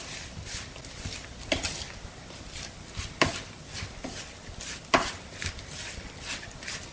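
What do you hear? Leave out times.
A spoon stirring tiny fish with ground roasted rice in a plastic bowl: soft scraping and rustling of the mix, with sharper taps of the spoon on the bowl.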